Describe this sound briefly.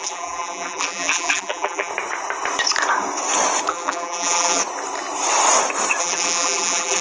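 Quick crisp clicks and taps, irregular and closely spaced, mixed with soft crunching, squishy sounds, as in an ASMR sound track.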